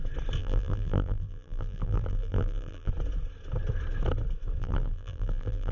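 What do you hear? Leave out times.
Enduro motorcycle engine revving and falling with the throttle, cut back briefly a few times, over a rattle of knocks from the bike on a rough dirt trail.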